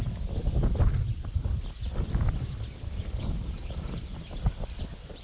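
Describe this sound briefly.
Wind buffeting the microphone outdoors.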